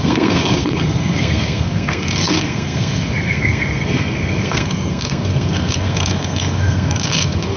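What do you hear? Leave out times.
Small knife cutting and scraping the fibrous sheath at the base of a coconut bonsai's shoots, with fibre being peeled off by hand.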